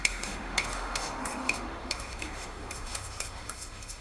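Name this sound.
cutlery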